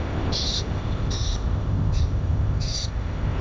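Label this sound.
variometer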